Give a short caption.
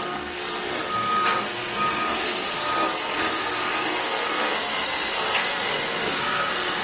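iRobot Roomba robot vacuum running: a steady whir of its motor and brushes with a thin, steady whine, and a few brief knocks.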